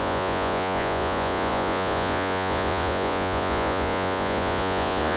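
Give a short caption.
Steady rushing hiss of wind.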